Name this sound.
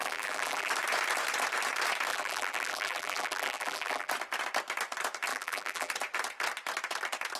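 applause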